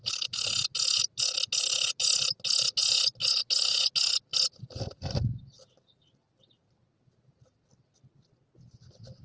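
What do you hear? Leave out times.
Newly hatched tit nestlings begging inside a wooden nest box. A few short bursts of rapid high cheeping come first.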